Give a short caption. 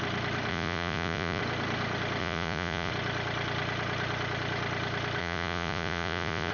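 Gasoline chainsaw powerhead driving a Turbo Sawmill attachment, running steadily as the mill head is pushed along a pecan log.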